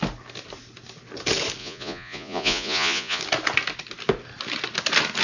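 Wrapping paper being torn and crinkled off a small gift box, in irregular rustling rips that grow loudest near the end.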